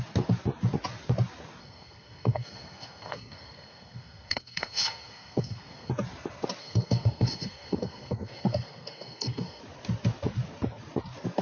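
Computer keyboard typing: quick runs of keystrokes with short pauses, and a couple of sharper, louder clicks about four seconds in.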